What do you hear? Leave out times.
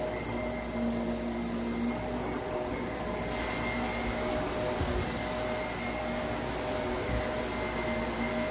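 Shark Navigator upright vacuum running steadily as it is pushed over a shag rug.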